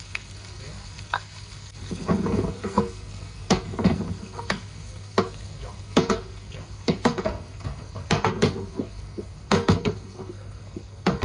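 Diced bell peppers and mushrooms sizzling in butter in a nonstick frying pan, with repeated sharp knocks and clatters as the pan is shaken and tossed on the gas stove's grate.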